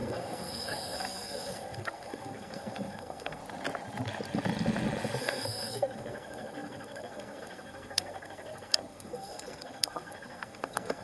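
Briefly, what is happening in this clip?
A scuba diver breathing through a regulator underwater. Short hisses on each inhalation alternate with longer bursts of exhaled bubbles, in slow, uneven breaths.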